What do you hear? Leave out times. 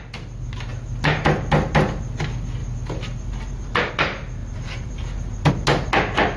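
Pieces of a wooden stool knocking and clacking together as the foot ring is worked down over the interlocked legs into its notches: a series of sharp wooden knocks, some in quick clusters of three or four, with quieter gaps between.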